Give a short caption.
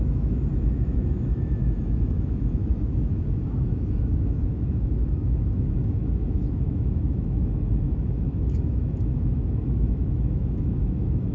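Steady cabin noise inside an Airbus A321-211 airliner in flight: rushing air and the running of its CFM56 engines, loud and even.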